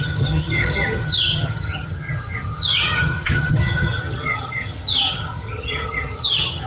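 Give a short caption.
Outdoor countryside ambience.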